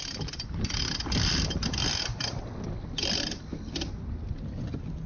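Sailboat deck hardware ratcheting in quick rattling clicks for about two and a half seconds, then again briefly just past the three-second mark, over a steady low rumble of wind on the microphone.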